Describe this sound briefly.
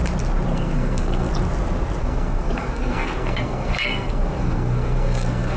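Fingers tearing fried catfish and dipping into sambal and rice on a plate: scattered small crackles and clicks over a steady low hum.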